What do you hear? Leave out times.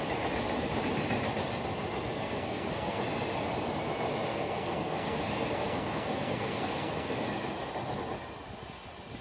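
Express train hauled by a WAP4 electric locomotive passing at speed.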